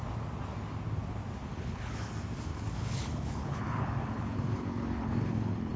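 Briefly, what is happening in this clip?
BMW S1000RR-family superbike inline-four engines running, their pitch rising and falling with the throttle, over highway traffic.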